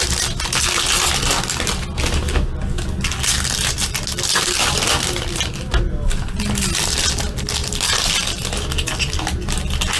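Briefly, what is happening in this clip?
Foil wrappers of trading-card packs crinkling and tearing as they are ripped open by hand, in repeated bursts.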